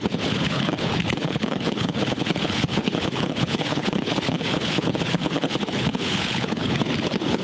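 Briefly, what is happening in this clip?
Fireworks going off in a dense barrage, with bangs and crackling overlapping so closely that they merge into a continuous rumble.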